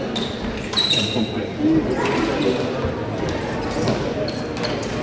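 Fencers' footwork on the piste during a foil bout: thuds of shoes on the strip and short squeaks of soles, one clear squeak about half a second in, over a murmur of voices in the hall.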